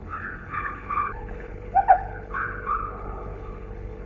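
A puppy whining in short, high-pitched calls, with a louder yelp about two seconds in, as it begs for play.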